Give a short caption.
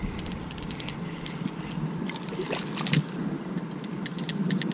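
Spinning reel being cranked in quick runs of clicks as a small yellow perch is reeled to the boat, with light splashing as the fish reaches the surface.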